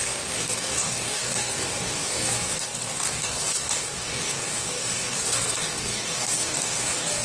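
Rubik's cube turned quickly by hand, its plastic layers clicking and rattling in quick irregular snaps, over steady background noise.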